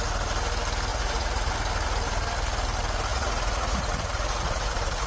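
Tractor diesel engine idling steadily, with a fast, even low beat.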